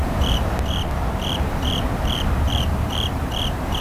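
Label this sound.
insect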